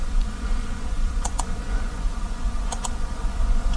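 Two double clicks of a computer mouse, about a second and a half apart, over a low steady room hum.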